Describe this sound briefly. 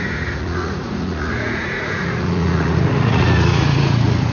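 Street traffic.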